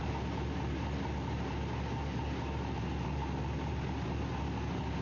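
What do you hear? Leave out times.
Chevrolet Silverado's 5.3 L V8 with a Brian Tooley Racing Stage 4 truck cam and a Flowmaster 40 series muffler, winding down after a pull on a chassis dyno.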